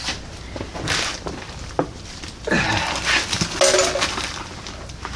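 Small metal mounting screws and hardware being handled on a TV mount plate, with light clinks and a sharper knock about three and a half seconds in.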